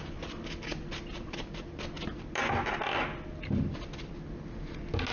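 Paper tissue rustling and crinkling in the hands as a small valve part is wiped dry, with a few louder crinkles about two and a half seconds in, again a second later and near the end.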